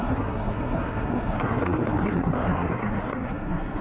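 Steady rumbling noise on the microphone of a handheld camera being carried along a paved street, with faint voices about halfway through.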